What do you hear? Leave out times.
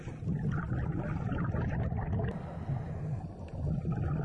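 Scuba breathing heard underwater: a diver's regulator hissing on each inhale, alternating with the low rumbling gurgle of exhaled bubbles, over several slow breaths.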